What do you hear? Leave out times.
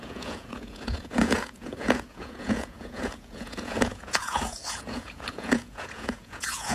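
Close-up biting and chewing of powdery freezer frost.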